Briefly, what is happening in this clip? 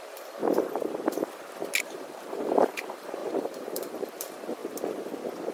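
Rustling of footsteps and movement on dry grass and fallen leaves, with a few light clicks and knocks from handling things at the work spot: a couple of single clicks.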